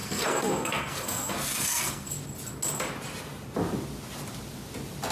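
Unpacking handling: a few short knocks and scrapes as metal mug-press heating elements are set down on a table and a hand rummages in a styrofoam packing box. The sharpest knocks come about half a second in and near the end.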